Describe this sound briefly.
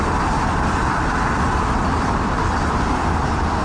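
Steady rumble of a freight train rolling by, BNSF GE diesel locomotives hauling intermodal cars.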